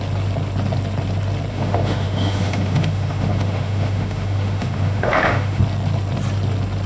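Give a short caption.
Thick cheese sauce simmering in a frying pan.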